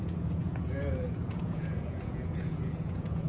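Steady low machine hum of supermarket freezer cases, with a faint voice briefly about a second in.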